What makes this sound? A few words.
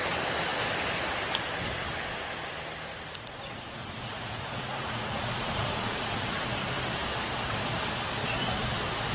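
fountain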